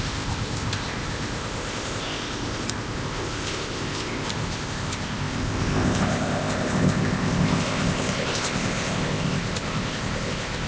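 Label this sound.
ambient noise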